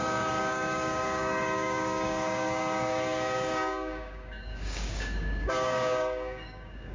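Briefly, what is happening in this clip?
Diesel freight locomotives' engines rumbling close by as they pass.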